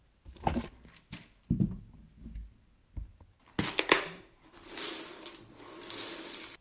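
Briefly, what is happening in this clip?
Breakfast being made: mugs knocked down on a table several times.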